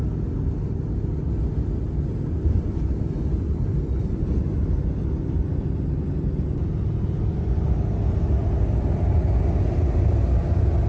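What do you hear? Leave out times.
Cabin noise of a 1969 Dodge Charger cruising at highway speed: a steady loud rumble of engine, exhaust, tyres and wind.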